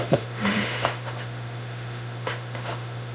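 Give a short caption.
A laptop memory module being handled and pushed into its slot on a Lenovo ThinkPad T460 motherboard: a few scattered clicks and taps.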